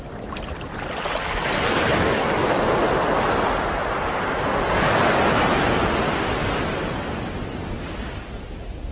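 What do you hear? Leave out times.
Wind and rushing river water.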